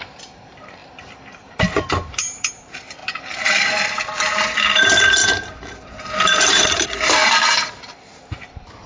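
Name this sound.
ice cubes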